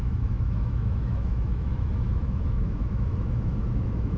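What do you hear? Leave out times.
CTA Yellow Line rapid-transit train (5000-series cars) running on the line, heard from inside the car at the front window: a steady rumble of motors and wheels on rail.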